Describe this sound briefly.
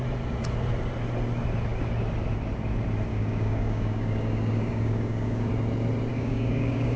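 Kawasaki Z1000SX (Ninja 1000) inline-four engine running at a steady cruise, heard from on the bike.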